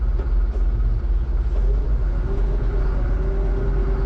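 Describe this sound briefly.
Tractor diesel engine running steadily, with several sharp clicks.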